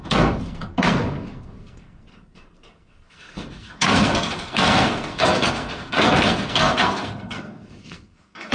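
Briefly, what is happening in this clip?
Hammer blows on the back of nailed-on corrugated steel barn siding, driving the sheets outward to knock them loose.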